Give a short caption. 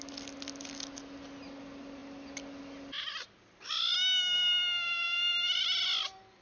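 Tiny kitten meowing.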